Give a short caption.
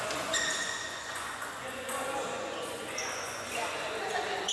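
Table tennis rally in a large, echoing hall: the celluloid ball clicks off paddles and the table, with sneakers squeaking on the court floor.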